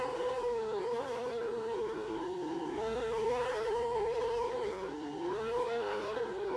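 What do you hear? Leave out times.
ImmersionRC Vortex FPV racing quadcopter's brushless motors and Gemfan 5x4 propellers whining, heard from on board.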